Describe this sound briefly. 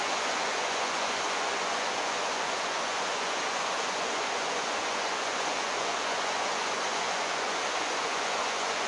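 Torrential monsoon rain pouring down, a dense, steady rush of water with no let-up.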